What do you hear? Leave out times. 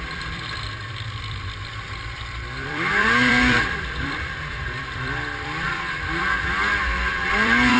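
Snowmobile engine running along a trail, its pitch rising and falling again and again as the throttle is opened and eased off, with louder surges a few times, over a steady rush of track and wind noise.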